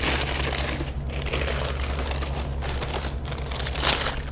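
Tissue paper rustling and crinkling as it is unfolded and pulled back by hand inside a shoe box, with a louder crinkle about four seconds in.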